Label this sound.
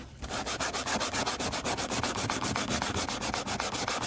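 sandpaper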